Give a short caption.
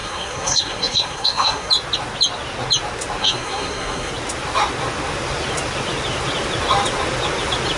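Newly hatched chicks peeping.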